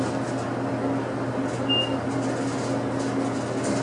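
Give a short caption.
U.S. Elevator traction elevator running inside the cab: a steady low machine hum.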